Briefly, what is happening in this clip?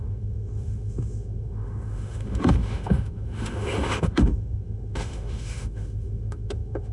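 Items being handled and shifted around inside a car: rustling with scattered thunks and knocks, a few of them sharper and louder, over a steady low rumble.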